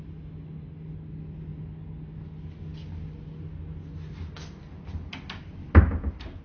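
Cupboard door being shut with a single solid thud, preceded by a few light clicks of handling. A steady low hum underlies it and stops about halfway through.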